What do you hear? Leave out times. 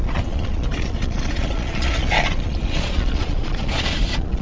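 Eating sounds: chewing and a paper napkin rustling, over a steady low hum inside a car. Scattered small clicks.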